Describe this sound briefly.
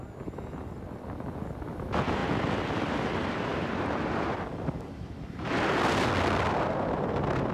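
Wind buffeting the microphone of a camera carried in a moving car: a loud, steady rush.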